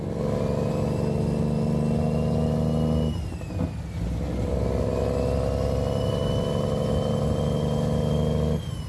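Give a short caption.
International truck's Cummins L10 diesel engine pulling through the gears.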